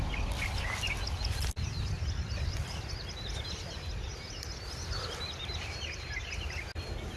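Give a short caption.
Outdoor ambience: a steady low wind rumble on the microphone.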